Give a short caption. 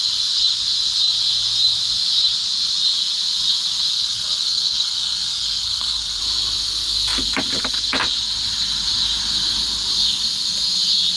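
A steady, high-pitched chorus of insects droning without a break.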